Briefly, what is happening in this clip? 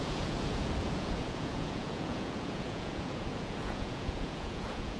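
Steady sea surf washing onto a pebble beach, with low wind rumble on the microphone.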